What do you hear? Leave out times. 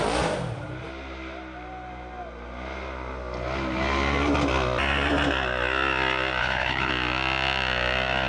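Engine of an unlimited-class side-by-side race buggy revving hard.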